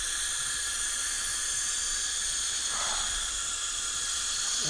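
Steady background hiss with a low hum, constant throughout, with no distinct events.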